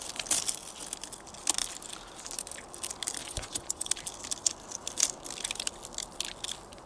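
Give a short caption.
Hands handling a whole tandoor-roasted lamb on a wooden board: many small crackles and clicks of crisp skin and meat being pulled.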